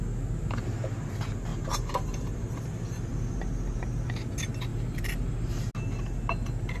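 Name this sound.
metal parts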